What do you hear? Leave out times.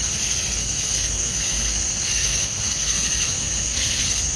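Nighttime insect chorus: a steady, faint high-pitched trill, with softer pulsing chirps repeating beneath it.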